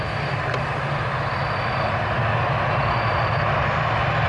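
Boeing 737-700's CFM56-7B turbofan engines at taxi power: a steady jet rumble with a broad hiss. A single sharp click comes about half a second in.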